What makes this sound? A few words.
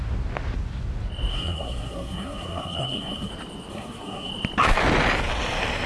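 match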